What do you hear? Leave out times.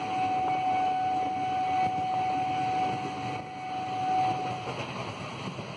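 Train running at speed, heard from on board: a steady rumble and rushing noise.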